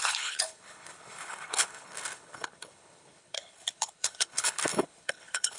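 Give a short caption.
Metal spoon in a tin of Milo powder and a drinking glass: a quick run of sharp clinks and taps.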